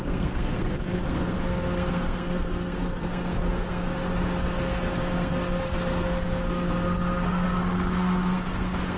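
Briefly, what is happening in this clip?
2018 Yamaha MT-09's three-cylinder engine running under way, with wind noise on the helmet mic.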